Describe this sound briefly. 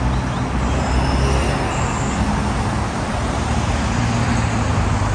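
Road traffic: cars passing one after another, a steady hiss of tyres with a low engine rumble that swells and fades as each goes by.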